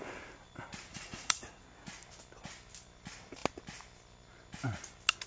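Footsteps on a forest path of dry leaves and twigs, with scattered clicks and knocks. Two sharp cracks, about one and a half seconds in and near the end, are the loudest sounds.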